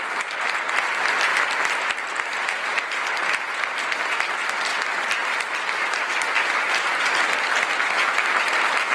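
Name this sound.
crowd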